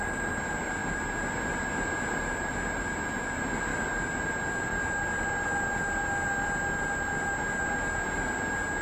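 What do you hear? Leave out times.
Multiplex FunCub model airplane's electric motor and propeller whining at a steady cruise throttle over a rushing noise, heard from the onboard camera mounted on the plane.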